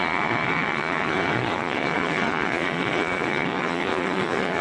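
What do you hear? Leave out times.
Vacuum cleaner running steadily: a constant motor whine over rushing air.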